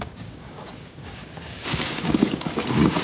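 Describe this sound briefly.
Cardboard box flaps being pulled open and handled.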